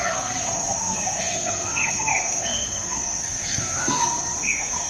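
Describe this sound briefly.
Several birds calling and chirping over one another in short, quick phrases, over a continuous high-pitched insect buzz.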